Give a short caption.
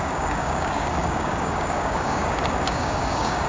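Insects chirring in a steady high band over a low background rumble.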